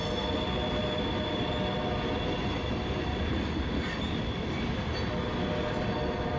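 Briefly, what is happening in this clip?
Boxcars and hopper cars of a CSX mixed freight train rolling past close by: a steady, loud rumble of steel wheels on rail.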